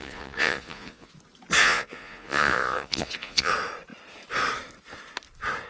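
A person panting hard, loud heavy breaths roughly once a second close to the microphone, with a few sharp clicks near the middle.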